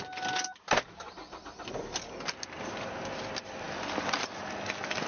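A Ford car's two-tone warning chime cuts off just after the start, a sharp knock about a second in, then the car's engine running with a steady hum under scattered clicks and jangling.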